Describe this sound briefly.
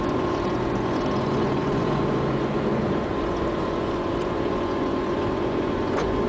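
Steady engine drone and road noise heard from inside a moving car's cabin.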